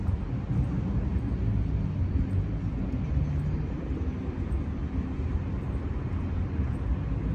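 Steady low rumble of distant road traffic in a city, with no single vehicle standing out.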